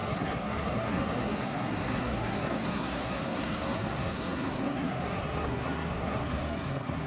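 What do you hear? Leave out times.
Twelve-wheel dump truck's diesel engine running while its hydraulic hoist tips the loaded bed.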